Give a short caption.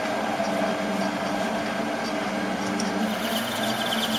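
A few knocks and clicks of handling.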